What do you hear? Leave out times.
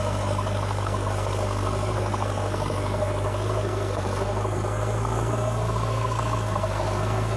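JCB backhoe loader's diesel engine running steadily, loud and even, with small shifts in engine speed as the backhoe arm works to lever the machine in the sand.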